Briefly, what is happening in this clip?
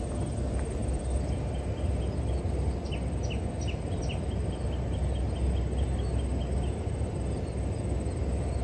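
Riverside outdoor ambience: a steady low rumble under a thin, high, pulsing insect trill.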